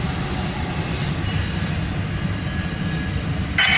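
Freight train rolling past, a steady low rumble of the cars going by with a faint, thin high-pitched wheel squeal above it, heard from inside a vehicle's cab.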